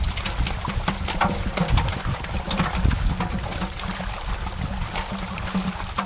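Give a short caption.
Water splashing and sloshing as live fish thrash in a drag net in shallow water and are handled, with many irregular sharp splashes. A steady high-pitched whine runs underneath.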